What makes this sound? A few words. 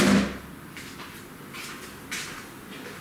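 kitchen clatter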